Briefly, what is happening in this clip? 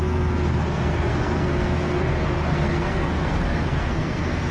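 Takeuchi TL250 compact track loader's diesel engine running steadily under work, a constant low hum.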